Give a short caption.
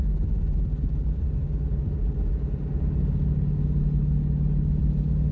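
Car being driven: a steady engine hum over low road rumble.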